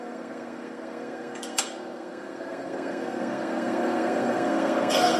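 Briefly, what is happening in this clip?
A rod cap grinder's motor runs steadily.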